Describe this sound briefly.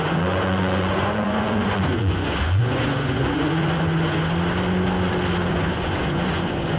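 Jet ski engine running hard.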